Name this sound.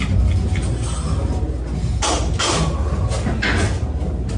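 barbell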